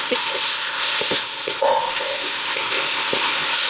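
Chopped onions sizzling in hot oil while a metal spatula stirs and scrapes them around an aluminium pot, with a sharp ringing clink of the spatula against the pot about two seconds in.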